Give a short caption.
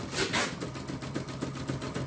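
Embroidery machine running with its covers off, the needle mechanism ticking in a fast, even rhythm over a steady motor hum as it test-stitches.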